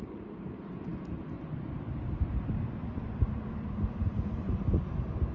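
Boeing 757-200 jet engines rumbling low and steady as the airliner comes in to land, growing louder about two and a half seconds in, with wind buffeting the microphone.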